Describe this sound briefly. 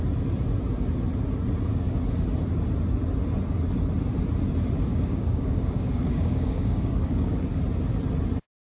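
Car driving at motorway speed: a steady low rumble of engine and tyre noise.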